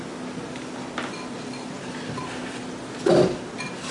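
A single short, dull thump about three seconds in, with a few faint ticks around it: apple pieces being dropped into a plastic blender jar.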